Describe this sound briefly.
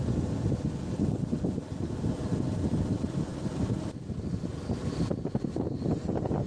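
Wind buffeting the microphone of a motorcycle moving at road speed, with the engine and tyre noise running underneath.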